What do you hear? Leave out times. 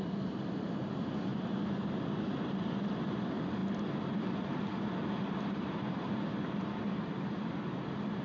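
Cabin running noise of an E5 series Shinkansen.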